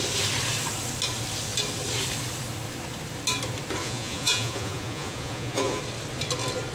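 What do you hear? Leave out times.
Chicken pieces frying in hot oil with yogurt just added, sizzling as they are stirred with a slotted steel spoon.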